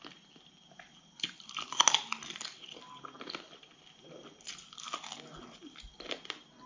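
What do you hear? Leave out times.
Close-up chewing, biting and mouth smacking as chicken is eaten off the bone by hand, with wet clicks and crunches.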